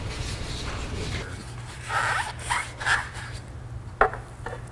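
Paper towel rubbing and wiping against engine parts under the hood: a few short rasping strokes, then a couple of light knocks.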